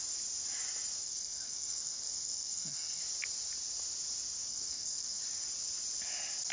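Steady, high-pitched chorus of forest insects, with a sharp click at the very start and a few faint short taps and rustles.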